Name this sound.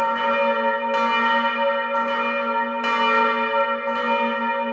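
bell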